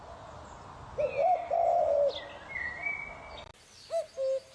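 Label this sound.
dove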